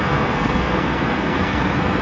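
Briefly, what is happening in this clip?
Steady interior running noise of a JR Central 313 series electric train at speed: wheels rumbling on the rails, with the loud hum of the car's air conditioning.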